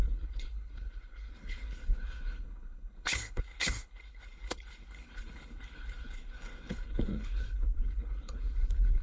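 Outdoor ambience with a steady low rumble of wind on the microphone. It is broken by two sharp knocks about three and three and a half seconds in, and a short crack about a second later.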